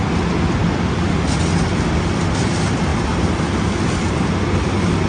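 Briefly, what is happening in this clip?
Steady, deep cabin noise of a Boeing 777-300ER airliner in flight, with no break or change.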